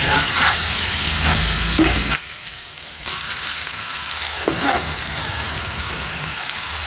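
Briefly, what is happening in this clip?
Diced boiled potatoes and tomato purée sizzling in hot oil in a non-stick pan, with a spatula scraping and stirring them now and then.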